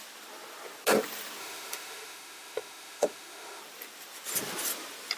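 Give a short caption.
Plastic toy building-set pieces being handled and snapped together.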